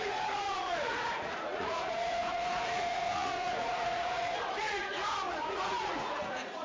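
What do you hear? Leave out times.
Rap-battle crowd erupting in shouts and hollers after a bar, many voices at once.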